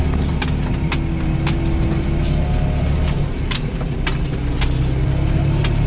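Tractor engine running steadily, heard from inside the cab as it drives across the field, with frequent sharp clicks and rattles.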